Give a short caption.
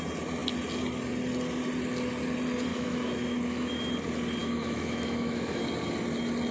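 JCB backhoe loader's diesel engine running as the machine is driven on a flatbed truck's ramp.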